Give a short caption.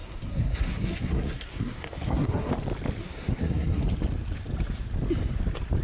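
Wind buffeting an action camera's microphone, a loud, constantly fluctuating low rumble, with small waves washing against the rocks of a breakwater.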